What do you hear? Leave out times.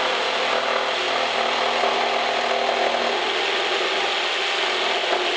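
DEWALT DCS312 12-volt XTREME subcompact one-handed reciprocating saw running steadily, its blade cutting through a wooden board.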